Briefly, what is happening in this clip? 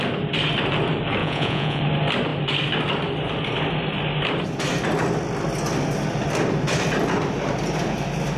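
Automatic wire bucket-handle making machine running: a regular rhythm of sharp metal clanks from its cam-driven forming and cutting stations, over a steady low hum from the motors and vibratory bowl feeder.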